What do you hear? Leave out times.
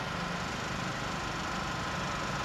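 An engine running steadily: a low drone with a constant whine over it, unchanging in pitch and level.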